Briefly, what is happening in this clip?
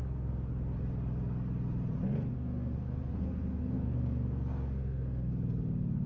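Ford Mustang GT's 5.0 V8 heard from inside the cabin while being driven through downshifts.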